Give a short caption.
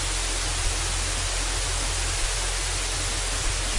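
Loud, steady static hiss with a low hum underneath. It is noise on the audio line or microphone, and no sound from the room comes through it.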